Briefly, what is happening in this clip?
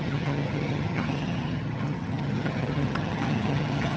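Steady low rumble of outdoor background noise.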